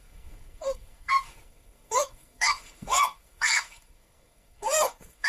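A baby's short squeals, each echoed about half a second later by a plush talking hamster toy repeating it in a higher, sped-up voice; four such exchanges.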